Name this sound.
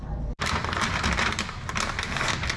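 plastic film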